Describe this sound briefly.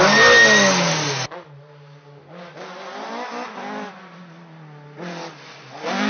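Rally cars, among them a Ford Escort Mk2, driven hard one after another. Their engines rev high, the pitch climbing through the gears and dropping at each shift or lift-off.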